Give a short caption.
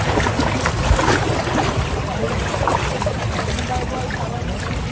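Small lake waves lapping and splashing gently at the water's edge over a steady low rumble.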